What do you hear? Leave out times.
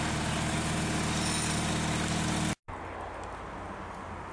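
A motor vehicle's engine running steadily with a constant low drone and hiss.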